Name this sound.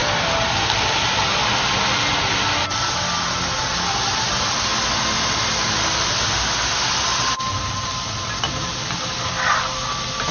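deep frying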